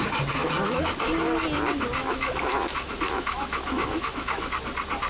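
Chocolate Labrador retriever panting quickly and evenly.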